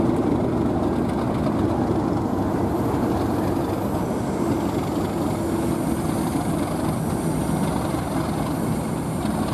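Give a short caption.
Class 37 diesel locomotives with English Electric V12 engines running past close by, hauling a snowplough train, with engine noise and wheels on the rails.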